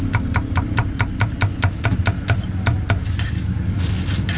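Cleaver chopping crispy roast pork on a round wooden chopping block: fast, even knocks about five a second that stop a little past two and a half seconds in. A brief plastic rustle follows as a gloved hand gathers the pieces, over a steady low hum.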